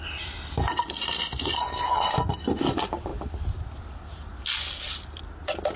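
Dry dog kibble rattling in a plastic cup and pouring into a frying pan, with clinks and scrapes of the pan on concrete; a short rush of pellets near the end.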